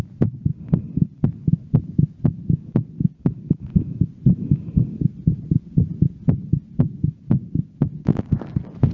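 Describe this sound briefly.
A woman's heartbeat, fast and regular after a workout: a steady train of deep, thudding beats.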